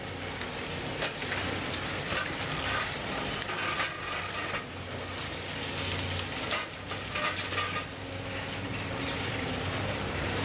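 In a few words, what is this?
excavator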